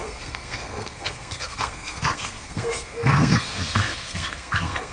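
Dogs moving about close by on grass, with short irregular rustles and light breathing, and a loud low thump a little over three seconds in.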